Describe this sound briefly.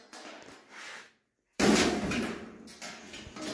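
A painted sheet-metal light-fixture housing being handled and knocked about, giving loud clattering bangs that fade away.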